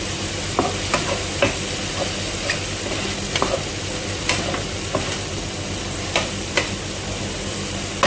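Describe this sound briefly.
Ground beef frying in oil in a pan, sizzling steadily as its juices cook off, while a wooden spatula stirs it with scattered clicks and knocks against the pan.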